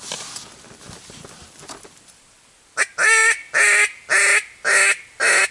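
A series of six loud, nasal duck quacks about half a second apart, the first one short. Before them come soft rustling and shuffling noises.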